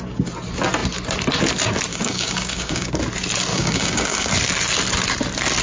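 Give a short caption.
Plastic shrink-wrap crinkling and tearing as it is peeled off a metal trading-card tin.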